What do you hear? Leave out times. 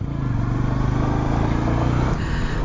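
Royal Enfield Meteor 350's single-cylinder engine running on the move, with wind and road noise.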